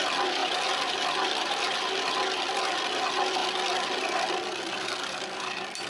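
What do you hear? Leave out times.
Two metal-and-plastic Beyblade spinning tops, Big Bang Pegasis and Scythe Kronos, spinning in a plastic stadium, with a loud rattling whir as the stadium shakes.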